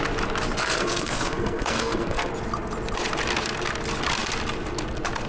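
Paper rustling and crinkling as tissue wrapping and old photographs are handled, in a run of irregular crackles with one sharper crackle a little over one and a half seconds in.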